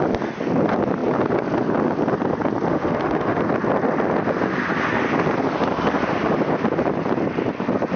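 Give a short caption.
Wind rushing and buffeting over a camera microphone carried on a moving road bicycle, a steady loud roar with constant gusty flutter.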